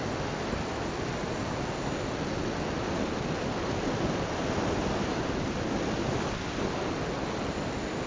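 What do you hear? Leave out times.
Radio-controlled model Transall C-160 in flight, heard from a camera on its wing: a steady rush of airflow and propeller noise with a thin high motor whine that jumps in pitch several times as the throttle changes.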